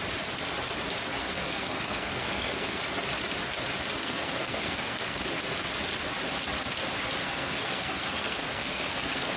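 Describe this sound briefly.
Heavy rain falling steadily on wet asphalt and paving, a dense even patter of drops splashing on the surfaces.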